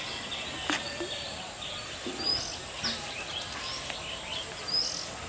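Small birds chirping and calling off and on over a steady hiss of outdoor background noise, with one sharp click about a second in.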